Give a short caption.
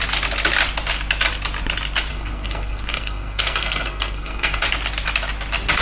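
Typing on a computer keyboard.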